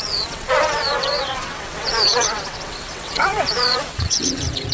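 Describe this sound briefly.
Lion cubs pawing and nosing a hard-shelled boulder camera: a few knocks on the shell and two short wavering calls, over insects chirping in quick repeated high notes.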